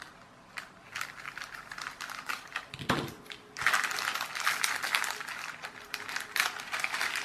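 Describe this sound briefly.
Clear plastic bag crinkling and rustling irregularly as it is handled and its contents taken out.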